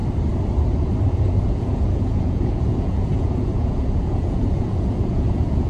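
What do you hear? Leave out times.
Steady low rumble of heavy demolition machinery breaking up a concrete viaduct, muffled through office window glass.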